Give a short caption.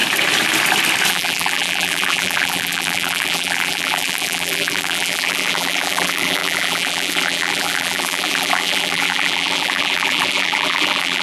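Battered fish pieces deep-frying in a pan of hot oil.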